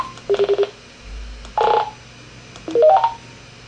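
Roger-beep tones from the Radioddity CS-47 CB radio, each option played as a sample while the setting is stepped through: the tail of a string of short high beeps at the start, four quick lower beeps about half a second in, a single beep about two seconds in, and a short rising run of tones about three seconds in.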